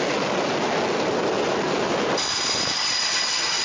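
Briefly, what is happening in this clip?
F/A-18F Super Hornet jet engines running on a carrier flight deck.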